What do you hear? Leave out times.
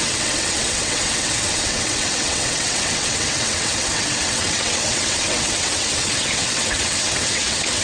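Tap water running steadily into a bowl of gold oyster mushrooms, with scattered light clicks as a wire mesh skimmer scoops through them.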